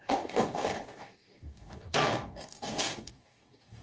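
Loose beads clicking and clattering against one another as a hand picks through them, in a few short bursts.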